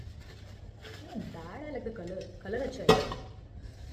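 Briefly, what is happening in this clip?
Cardboard boxes and packaging being handled.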